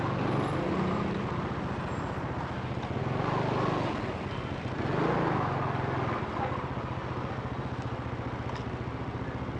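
Motorcycle engine running at low road speed, with road and wind noise; the engine note swells briefly a couple of times.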